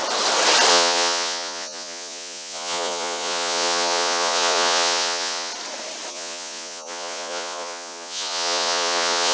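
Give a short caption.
Small ocean waves breaking at the shoreline and washing up the sand.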